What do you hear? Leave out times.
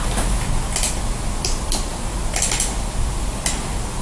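Computer keyboard and mouse in use: scattered, irregular keystrokes and clicks.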